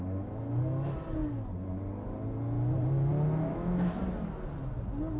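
Kimera EVO37's turbocharged and supercharged four-cylinder engine accelerating through the gears, its pitch climbing and then dropping back at each change, with a short sharp burst at two of the changes, about a half and three and a half seconds in.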